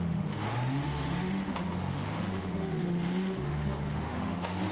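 A 4x4's engine revving up and down over and over as the vehicle strains, stuck nose-down in a mud pit. Its pitch rises and falls about every second and a half, with a few sharp knocks scattered through.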